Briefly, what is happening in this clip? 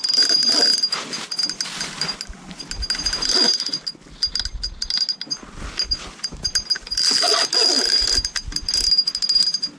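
Spinning reel whirring and ticking under the load of a big sturgeon on the line, loudest in several short spells.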